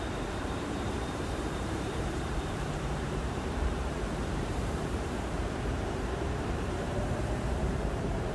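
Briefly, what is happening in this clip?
Torrential monsoon rain and a cascade of rainwater pouring down in a steady, loud rush.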